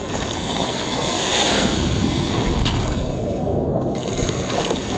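Sea water washing and sloshing around a surfboard close to the microphone, with wind buffeting it. The sound goes briefly muffled near the middle, then opens up again.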